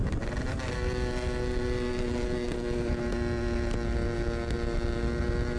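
Yamaha F1ZR's 110cc single-cylinder two-stroke engine running under way, heard from the rider's seat. Its note breaks up briefly at the start, then holds steady and rises slowly in pitch.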